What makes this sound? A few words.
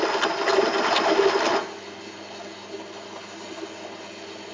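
drill press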